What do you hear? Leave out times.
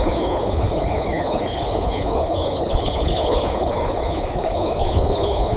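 Open-air ambience: small birds chirping and trilling in short repeated phrases over a steady background hum.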